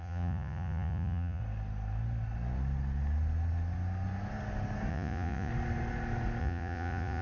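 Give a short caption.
Classic trials car's engine pulling under load up a steep muddy climb.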